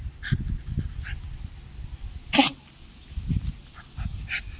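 Dog moving about on gravel with a tennis ball, with faint scuffs on the stones now and then. About halfway through there is one short, sharp, loud noise.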